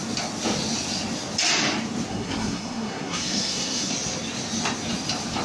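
QF-682 pneumatic automatic heel nailing machine at work, with a loud, short air hiss about a second in and a few lighter knocks over a steady factory machinery hum.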